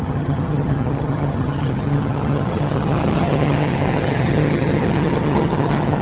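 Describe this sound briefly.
Street traffic.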